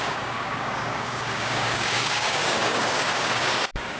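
Small waves washing onto a sandy beach, a steady rush that swells slightly and then cuts off suddenly just before the end.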